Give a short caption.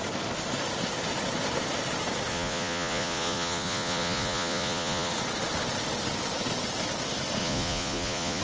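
Dreimühlen waterfall rushing steadily: an even, hissing noise of falling water that does not let up.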